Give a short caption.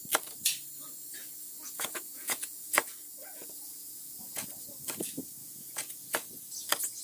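Cleaver chopping chillies and garlic on a wooden cutting board.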